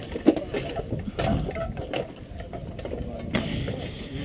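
Footsteps and knocks on a metal boarding ladder as someone climbs aboard, the sharpest about half a second in, over a low rumble and faint voices.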